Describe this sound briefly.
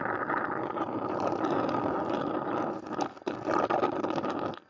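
Honey being slurped through a straw from the honey pots of a stingless-bee nest.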